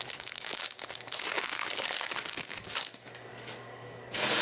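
Foil baseball-card pack wrapper crinkling and cards being handled, with many quick crackles and clicks. A short, loud rush of rustling comes near the end.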